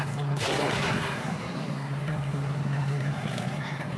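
A thrown cast net lands on the water with a brief splash about half a second in, fading within half a second. A low steady hum runs underneath.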